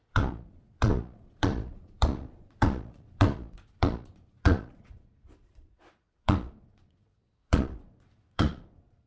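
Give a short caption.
Carving hatchet chopping into a green black walnut branch on a wooden chopping block.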